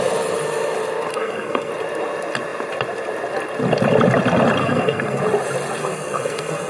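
Underwater camera audio on a scuba dive: gurgling bubbles from the diver's regulator and water noise, with two sharp clicks, the second louder, and a louder swell of bubbling a little past the middle. It fades down near the end.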